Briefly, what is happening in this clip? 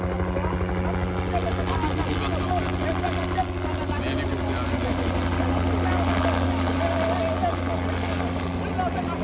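Low-flying two-bladed light military helicopter, its rotor and engine running loud and steady overhead, with people's voices underneath.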